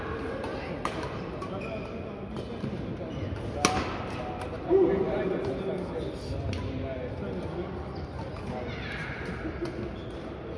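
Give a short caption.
Badminton rackets striking a shuttlecock.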